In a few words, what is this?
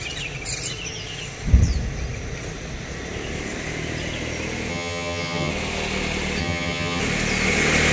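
vehicle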